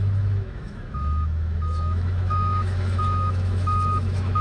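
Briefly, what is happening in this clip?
Komatsu crawler bulldozer's diesel engine running with a steady low drone that dips and picks up again several times as it works dirt. Its reversing alarm beeps in three bouts of five to seven evenly spaced beeps as it backs up between pushes.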